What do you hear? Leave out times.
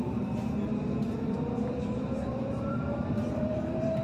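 Citadis 302 tram pulling away.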